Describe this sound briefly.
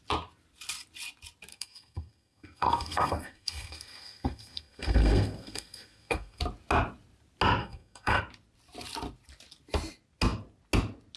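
Bowl adze chopping into green black walnut, hollowing a bowl.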